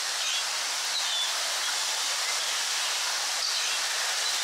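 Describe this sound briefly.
Outdoor woodland ambience.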